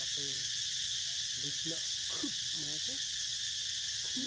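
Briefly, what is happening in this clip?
Steady, unbroken high-pitched insect chorus droning at an even level throughout, with faint distant voices underneath.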